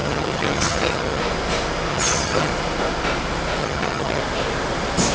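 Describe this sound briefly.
Food-production machinery running with a loud, steady drone.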